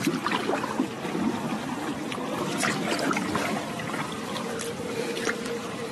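Small wooden boat moving slowly through the water: faint lapping and trickling, with scattered light clicks and knocks.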